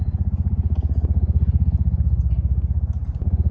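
A low engine rumble with a fast, even pulse that runs steadily and swells a little about halfway through.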